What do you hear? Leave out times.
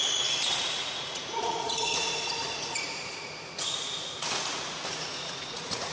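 Badminton doubles rally.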